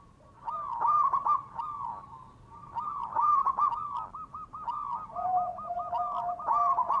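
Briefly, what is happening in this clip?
Zebra dove (perkutut) cooing.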